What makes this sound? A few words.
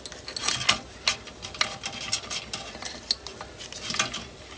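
metal parts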